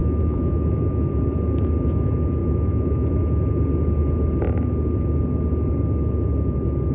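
Steady cabin noise inside a plane in flight: an even low rushing roar with a steady high whine over it.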